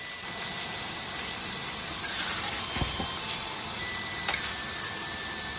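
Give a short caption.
Goose and radish stew cooking in a wok, with a steady low rushing underneath.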